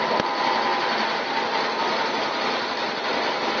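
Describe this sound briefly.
Sawmill machinery running: a circular saw spinning with a steady whine over the clatter of the bench and feed gear.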